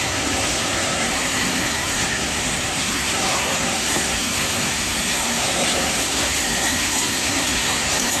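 Steady even hiss of background noise, with a few faint crinkles from a clear plastic bag being handled near the end.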